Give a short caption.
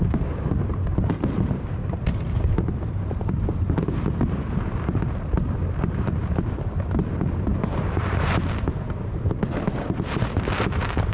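Many fireworks going off at once in a continuous barrage of bangs and crackles.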